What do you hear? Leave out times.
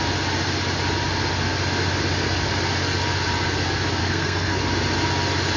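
Homemade band sawmill running steadily: a loud, even machine hum with a constant hiss over it.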